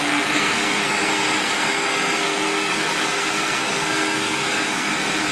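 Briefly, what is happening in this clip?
SSG 2040ES CNC router running with no workpiece: a steady hiss from the running spindle, with a low hum from the drive motors that comes and goes as the gantry head moves across the table.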